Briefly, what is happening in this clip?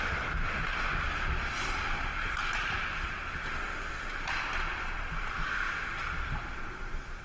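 Ice hockey rink ambience picked up by a helmet-mounted action camera: a steady hiss over a low rumble, with a handful of sharp knocks from the play on the ice.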